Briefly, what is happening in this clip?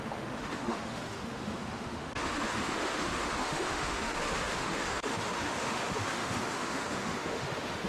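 Steady rushing of a shallow mountain stream running over rocks and small cascades, its loudness jumping up or down abruptly several times.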